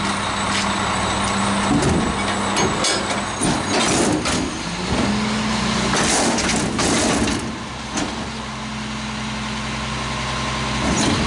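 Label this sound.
garbage truck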